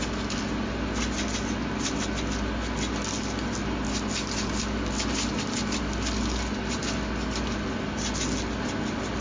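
Everything bagel seasoning shaken from a shaker jar onto cabbage steaks in a baking pan: repeated short bursts of light rattling and pattering of seeds.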